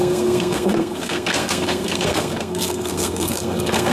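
Irregular footsteps and light taps on a hard floor, over a steady humming tone.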